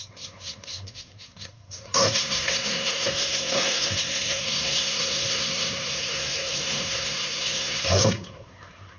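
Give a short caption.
A hot water tap runs into a sink in three spells, each starting and stopping abruptly, as the razor is rinsed. In the quieter stretches between, a Gillette ProGlide Shield five-blade razor scrapes across scalp stubble in short, quick, repeated strokes.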